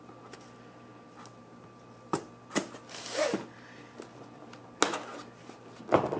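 Scissors cutting the packing tape on a cardboard box and the box being opened: a handful of sharp clicks and short scrapes, the loudest about two-thirds of the way through, followed by rustling.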